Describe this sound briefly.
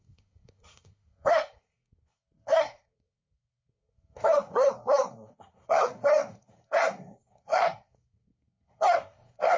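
A Welsh corgi barking repeatedly from inside a wire pet pen: about two dozen sharp barks, often in quick pairs.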